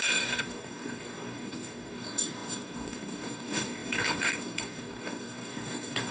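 Knife and fork cutting a steak on a ceramic plate. A sharp clink comes just after the start, then a cluster of short scrapes and clicks about four seconds in and more near the end, with quiet in between.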